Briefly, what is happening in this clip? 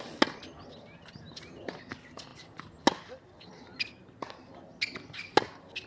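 Tennis rally on an outdoor hard court: a string of sharp pops from racket strings striking the ball and the ball bouncing.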